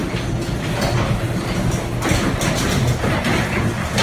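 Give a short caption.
LiftMaster garage door opener raising a large sectional garage door: a steady motor hum mixed with rattling and clanks from the moving door.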